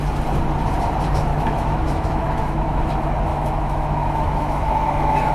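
Steady running noise inside the carriage of a moving electric multiple-unit train: wheels rumbling on the rails with a constant hum.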